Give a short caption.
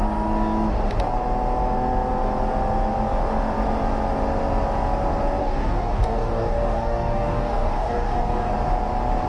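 Race car engine heard from inside the stripped, roll-caged cabin, running hard under full throttle. Its pitch climbs.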